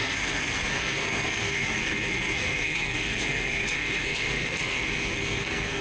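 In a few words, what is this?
machine noise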